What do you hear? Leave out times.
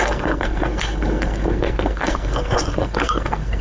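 Close-miked eating: chewing and slurping from a soup bowl, full of small sharp clicks.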